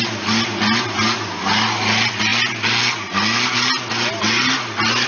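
An off-road 4x4's engine revving in quick, even surges, about two or three a second, as it climbs a steep rutted dirt track. A rushing noise rises with each surge.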